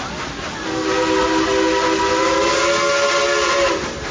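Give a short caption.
Chime whistle of the Dollywood Express narrow-gauge steam locomotive.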